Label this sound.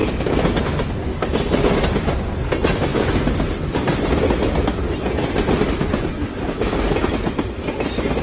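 train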